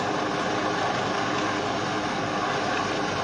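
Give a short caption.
Military helicopter hovering: a steady, loud drone of rotor and engine, with several steady tones in it.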